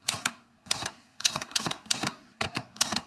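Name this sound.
typewriter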